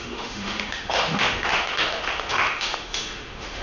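Small audience applauding: a dense patter of hand claps that thins out near the end.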